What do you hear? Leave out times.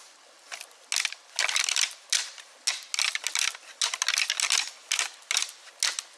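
A pair of rattling antlers clashed and ground together in quick series of sharp clacks, in bouts separated by short pauses. This is a deer hunter's rattling sequence, imitating two bucks sparring to draw in a buck.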